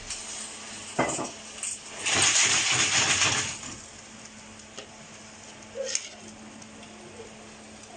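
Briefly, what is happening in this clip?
Pan of clams in white wine shaken on a gas burner.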